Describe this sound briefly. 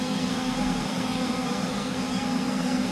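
Steady hum of a DLP cinema projector's cooling fans, a low tone with fainter higher whines over a noise floor, with a few faint clicks from handling the filter mount.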